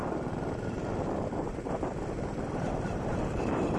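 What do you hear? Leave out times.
Steady wind buffeting the microphone over the rumble of a vehicle travelling along a paved road.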